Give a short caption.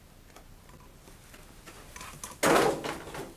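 Handling a small toy display stand in its clear plastic packaging.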